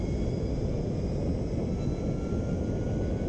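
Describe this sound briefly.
Wind rushing over the microphone of a camera riding a zipline, with a thin whine from the trolley's pulleys running along the steel cable.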